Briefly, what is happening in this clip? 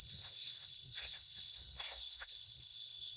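Loud, steady high-pitched drone of forest insects, unbroken throughout, with faint footsteps and rustling on the leafy path beneath it.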